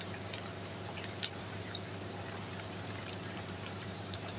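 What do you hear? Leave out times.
Cauliflower florets deep-frying in oil in a cast-iron skillet: faint frying with scattered sharp pops and crackles, a few of them louder, over a low steady hum.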